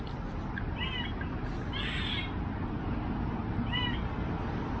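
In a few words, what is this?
animal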